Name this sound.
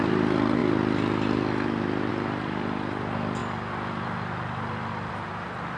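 vehicle engine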